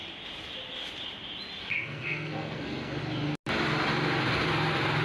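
A steady low engine hum that grows louder, joined by a loud rushing hiss after a sudden break about three and a half seconds in. A few high bird chirps sound in the first two seconds.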